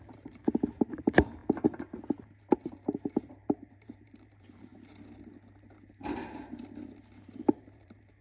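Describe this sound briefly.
A budgie shuffling and scratching about in a wooden nest box over its eggs.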